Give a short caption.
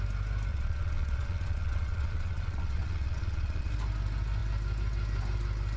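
A vehicle engine idling steadily close by, a constant low rumble.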